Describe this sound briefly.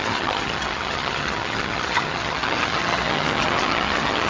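Sea surf washing steadily on the shore, a continuous rushing with a few faint small clicks over it.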